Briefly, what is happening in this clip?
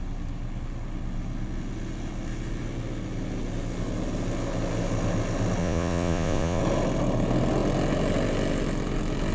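Radio-controlled model Transall transport plane taxiing on grass, its twin propellers giving a steady hum that grows louder as the plane comes closer.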